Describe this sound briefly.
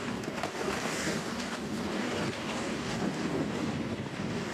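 Steady rushing of wind on the microphone over choppy water.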